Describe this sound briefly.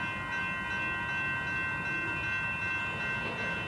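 Railroad grade-crossing warning bells ringing steadily over the low rumble of a slow-moving Union Pacific freight train.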